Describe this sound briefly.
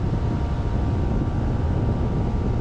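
Kawasaki ZX-10R's inline-four engine running at a steady cruise under heavy wind rush on the microphone.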